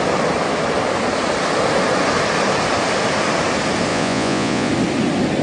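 Ocean surf: a steady rush of waves breaking on the shore, with some wind.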